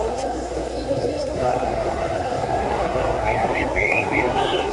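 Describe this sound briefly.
Outdoor nature ambience.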